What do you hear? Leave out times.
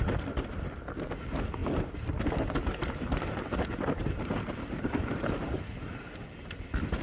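Mountain bike, a 2023 Specialized Stumpjumper EVO, riding down a rough, rooty trail: tyres rolling and crunching over roots and rocks, with the bike rattling in a dense, steady clatter over a low rumble.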